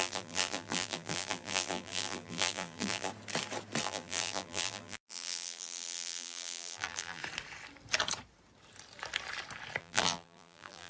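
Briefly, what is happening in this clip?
Slime being pressed and stretched by hand, with a dense, fast crackling and popping of trapped air.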